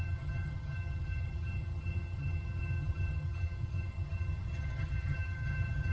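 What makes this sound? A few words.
train horn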